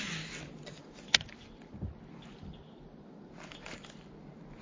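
A fishing rod being cast: a brief whoosh of rod and line running off the reel at the start, then one sharp click about a second later, likely the reel being engaged, followed by faint handling ticks.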